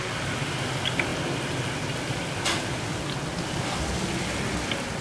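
Jalebi batter frying in a wide pan of hot oil: a steady sizzle with a few small pops, the sharpest a little under halfway through.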